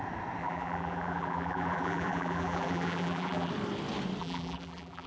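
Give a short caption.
A car going past at speed.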